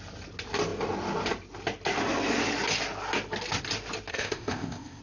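Pressure cooker lid being fitted and turned into place on the pot, metal scraping against the rim with a run of clicks and knocks as the handles are lined up to lock it.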